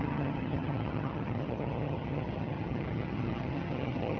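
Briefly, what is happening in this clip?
Road vehicle noise.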